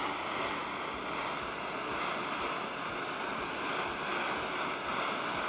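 Handheld blowtorch flame hissing steadily while it heats a copper-coated zinc penny.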